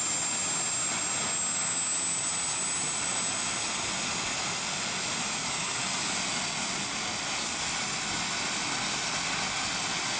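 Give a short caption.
Jakadofsky Pro 7000 model gas turbine in a scale Lama helicopter running on the ground, a steady rushing hiss with a high whine that climbs slowly and evenly in pitch as the turbine spools up and the main rotor runs up to speed.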